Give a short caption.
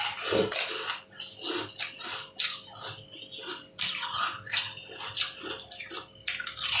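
Chewing a chunk of green-tinted ice close to the microphone: sharp crunching and cracking in three loud bouts, with quieter crunches and clicks between.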